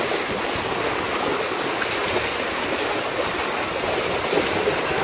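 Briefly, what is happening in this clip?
Wind buffeting the microphone over waves washing against jetty rocks.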